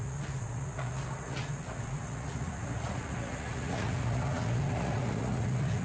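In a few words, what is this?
motor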